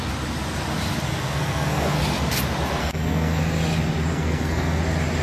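Steady low motor hum, like engines or machinery running outdoors, with a few faint clicks. It changes abruptly and grows a little louder just under three seconds in, and briefly drops out near the end.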